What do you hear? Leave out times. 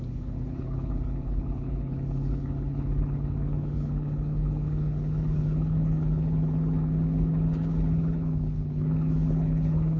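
Toyota Land Cruiser 100's V8 engine heard from inside the cabin, pulling steadily as it crawls up a rutted dirt track.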